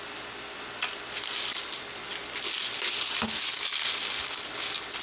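Disposable plastic gloves and plastic wrap crinkling as a ball of yarn is handled and turned on a plastic-covered table. There is a light knock about three and a half seconds in.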